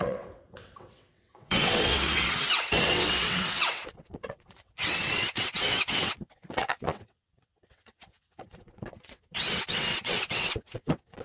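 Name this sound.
cordless drill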